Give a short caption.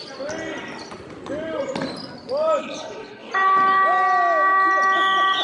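Basketball being dribbled on a hardwood gym floor, with sneakers squeaking in short chirps as players cut and stop, all echoing in a large hall.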